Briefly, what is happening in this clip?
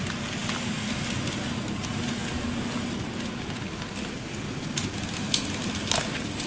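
N gauge model trains running on track: a steady rolling hiss with many scattered clicks from the wheels over rail joints and pointwork.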